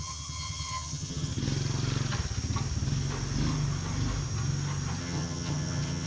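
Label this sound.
engine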